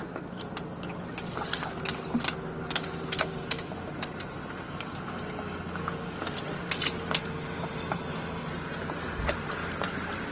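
Extra strong rum poured from a bottle into a live hogfish's mouth, liquid trickling and gurgling, with many small scattered clicks over a steady low hum.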